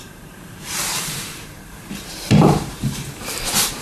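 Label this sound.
cat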